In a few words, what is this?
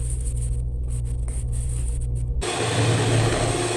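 hand mixer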